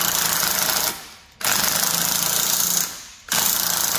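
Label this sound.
impact wrench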